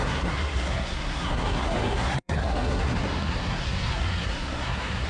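Wind noise buffeting the microphone over passing road traffic, with a brief dropout in the sound about two seconds in.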